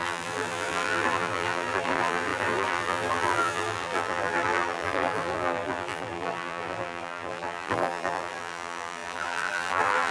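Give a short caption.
CC201 diesel-electric locomotive running light and pulling away over station tracks.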